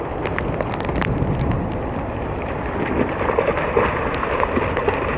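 Rain and wind noise on the camera microphone: a steady hiss with scattered sharp taps of raindrops striking the camera.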